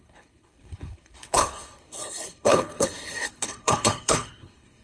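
Metal cookware clanking as drained pasta is handled in a colander and cooking pot: a run of sharp clanks and knocks, the loudest two about a second and a half and two and a half seconds in, ending just after four seconds in.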